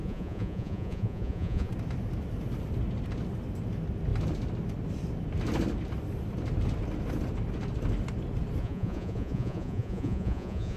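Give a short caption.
Cabin noise of an Airbus A330-300 taxiing: a steady low rumble of the Rolls-Royce Trent 700 engines at idle and the wheels rolling on the concrete, heard from inside the cabin.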